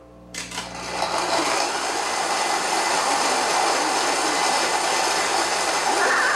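Stand mixer driving a metal grain mill attachment, grinding wheat berries into flour. A few clicks come as it starts, then a loud, steady whirring grind sets in about half a second in.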